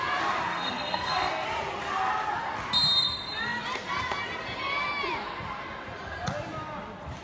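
Spectators chattering and shouting around a volleyball court, with a short, high whistle blast about three seconds in and a few thuds of the volleyball bouncing and being struck.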